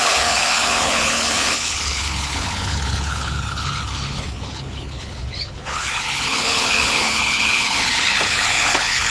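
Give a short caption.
Angle grinder fitted with a buffing pad running against the edge of a white granite countertop, buffing it with wax: a steady motor whine over a rubbing hiss. The grinder is on a 110-volt adapter, so it spins less aggressively.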